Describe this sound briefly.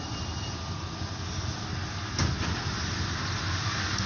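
Running noise of an NS-93 rubber-tyred metro train heard from inside the car as it moves along a station platform, a steady rumble with a faint high whine.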